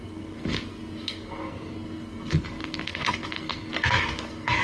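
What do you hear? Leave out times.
Eating sounds.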